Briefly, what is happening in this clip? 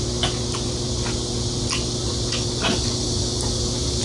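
Small scattered clicks and wet smacks of a person eating noodle soup: chewing and wooden chopsticks tapping the bowl. Underneath is the steady hum and hiss of an electric fan.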